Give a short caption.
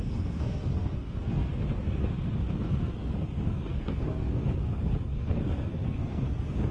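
Steady low wind buffeting on the microphone over the road noise of a moving car.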